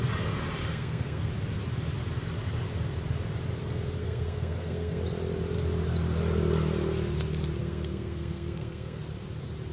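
A motor engine running, a low steady hum that swells about five and a half to six and a half seconds in and then fades, with a few faint sharp clicks.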